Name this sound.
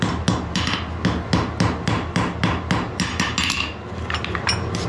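blacksmith hammer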